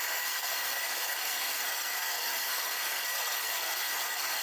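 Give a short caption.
Vapor blaster nozzle spraying a water-and-80-grit-garnet slurry onto a stainless steel tumbler at 20 psi, a steady hiss.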